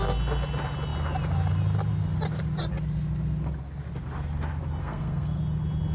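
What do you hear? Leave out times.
Car engine and road noise heard from inside the cabin of a moving car, a steady low rumble.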